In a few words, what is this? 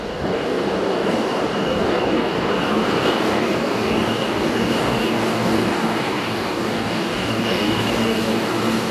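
subway train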